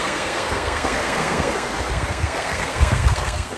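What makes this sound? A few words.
lake waves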